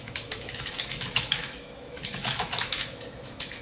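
Computer keyboard being typed on: quick, uneven key clicks, with a short pause about two seconds in.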